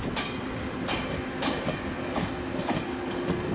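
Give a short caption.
TRA E1000 push-pull Tze-Chiang express coaches rolling past, the wheels clicking over rail joints and points in a steady clickety-clack over a continuous rolling rumble and a low steady hum.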